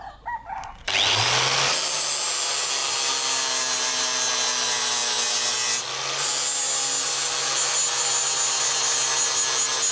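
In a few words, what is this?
angle grinder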